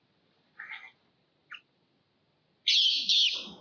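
Infant long-tailed macaque giving two faint short squeaks, then two loud shrill screams close together near the end, trailing off into lower, rougher cries.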